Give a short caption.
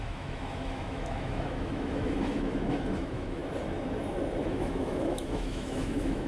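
Passenger train rolling slowly into a station, heard from inside the coach: steady wheel-on-rail rumble over the station tracks.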